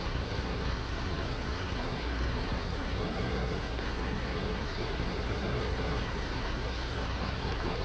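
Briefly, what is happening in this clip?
Diesel engine of a MAN TGX truck running steadily.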